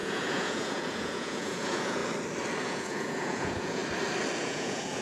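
Butane gas torch on a portable canister burning steadily: a continuous rushing hiss as it heats an aluminium engine cover.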